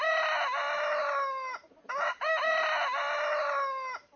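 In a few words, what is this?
rooster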